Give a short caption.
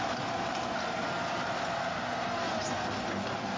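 1997 Komatsu PC220LC-6LE long-reach excavator working: its diesel engine runs under load with a whining hydraulic pump whose pitch shifts a few times as the boom and arm move. A few sharp clicks stand out over the running machine.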